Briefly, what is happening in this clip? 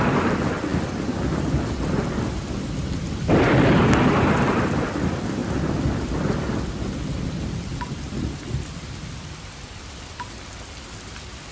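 Thunderstorm.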